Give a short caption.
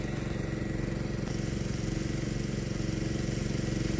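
Small petrol engine of a portable air compressor running steadily at an even speed while it pumps air through a hose into a low car tyre.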